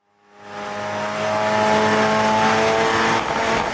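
A car engine running hard at speed, fading in over the first second, with a brief dip about three and a half seconds in.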